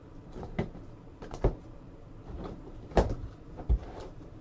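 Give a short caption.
Sealed cardboard hobby boxes being pulled out of a cardboard case and set down and stacked on a table: an irregular string of knocks, taps and cardboard scuffs.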